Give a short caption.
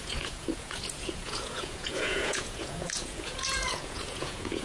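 Close-up eating of corn on the cob.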